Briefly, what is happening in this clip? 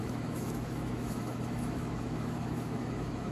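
Steady low electrical hum of shop equipment.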